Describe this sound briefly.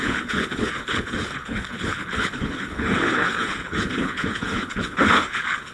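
Fire hose nozzle flowing water from a handline: a steady rushing hiss that swells and eases, with a few knocks and thumps along the way.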